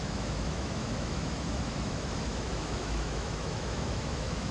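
Steady, unbroken rush of water from an underground stream and waterfall inside a cave passage.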